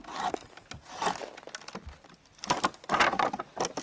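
A draw knife shaving green hardwood clamped in a shave horse: several separate scraping strokes as the billet is pared round.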